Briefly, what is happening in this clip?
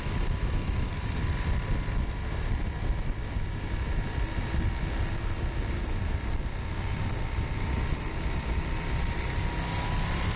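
Motorcycle engine running steadily at a cruise of about 60–70 km/h, with wind rushing over the microphone.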